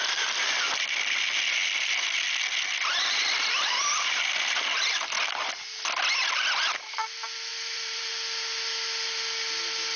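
Radio-controlled car driving fast over grass and gravel, its motor whine rising and falling over the noise of the chassis and wheels. About seven seconds in the driving noise stops abruptly, leaving a steady, even motor whine.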